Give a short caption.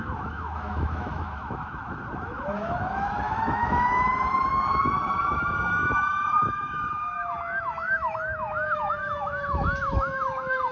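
Fire apparatus sirens on emergency runs. A wail rising and falling gives way to a fast, rapidly repeating yelp.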